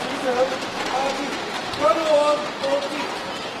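Crowd noise in an indoor sports arena between games: a steady hiss of crowd sound with a few faint voices talking under it.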